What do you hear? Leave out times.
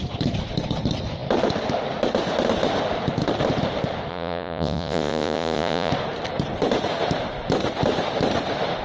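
Professional firework display.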